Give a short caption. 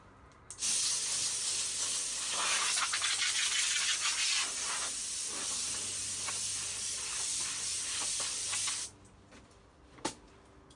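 Compressed-air spray gun with a 1.8 mm tip hissing.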